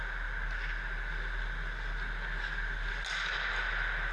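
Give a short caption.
Indoor ice rink during hockey play.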